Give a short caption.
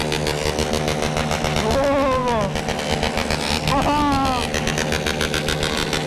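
Motorcycle engines in a slow-moving convoy, heard from one of the bikes.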